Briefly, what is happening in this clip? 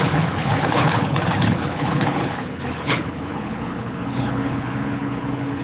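Caterpillar wheel loader's diesel engine running.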